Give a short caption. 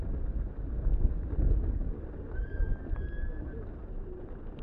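Rumble and rattle of a car driving over a rough gravel road, picked up by a camera on the hood, with occasional sharp knocks.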